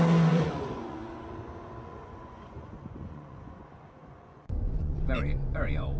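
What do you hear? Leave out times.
Ferrari F430 Scuderia's V8 engine accelerating past on the street.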